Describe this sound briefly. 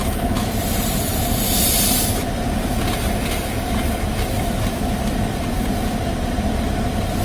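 Steady low rumble of a car engine idling, heard from inside the cabin.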